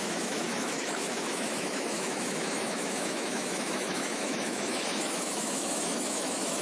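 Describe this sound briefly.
Floodwater rushing steadily: a continuous, even noise of fast-moving water.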